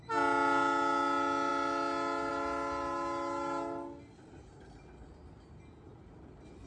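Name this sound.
locomotive horn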